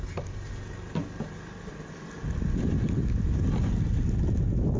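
Blizzard wind buffeting the microphone as a low rumble, swelling into a strong gust about halfway through. A couple of short sharp knocks early on.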